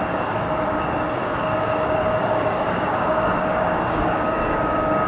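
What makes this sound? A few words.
jet engine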